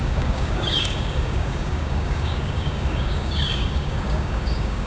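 Outdoor ambience: birds giving a few short chirps, about a second in and again near four seconds, over a steady low rumble.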